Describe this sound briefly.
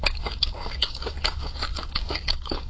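Close-miked eating: crisp crunching bites into a breaded fried strip and wet chewing.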